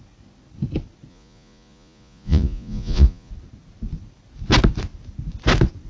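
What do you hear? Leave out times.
Handling noise on a phone's microphone: irregular taps, knocks and small thumps.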